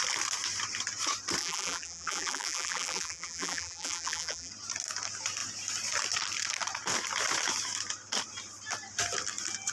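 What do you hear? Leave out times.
Crinkling and crackling of large Kopi Tarik instant-coffee pouches being handled and rubbed against each other, an irregular run of rustles and sharp crackles.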